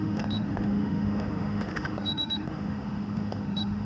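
Blue-Point Amp Hound fuse-drain tester beeping as its fuse-type and fuse-value buttons are pressed: a short beep about half a second in, three quick beeps a little after two seconds, and one more near the end, with light button clicks between them.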